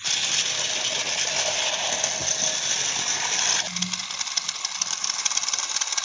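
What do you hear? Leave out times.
Battery-powered toy steam train running on plastic track.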